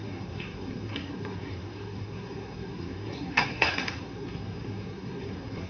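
Wooden skewer knocking against a plate twice in quick succession about three seconds in, with a few faint light taps before it, over a steady low hum.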